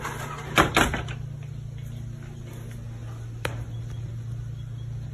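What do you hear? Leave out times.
Screen door clattering.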